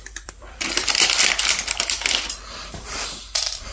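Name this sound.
rustling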